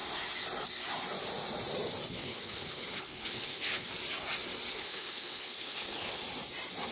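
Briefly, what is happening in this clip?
Pressure washer wand spraying a steady hissing jet of water onto a dirt bike's wheels and bodywork, the spray sound shifting a little as the jet moves across different surfaces.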